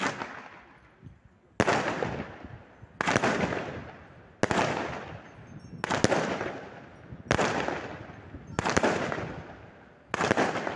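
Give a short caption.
Aerial firework shells bursting overhead.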